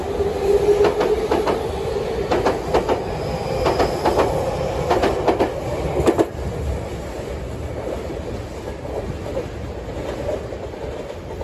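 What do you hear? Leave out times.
A Tokyu 5080-series electric train pulls out of the station.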